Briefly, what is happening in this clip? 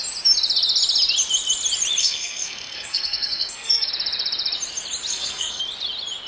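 A chorus of songbirds singing.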